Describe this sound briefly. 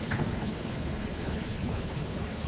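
Old hydraulic excavator's diesel engine running steadily.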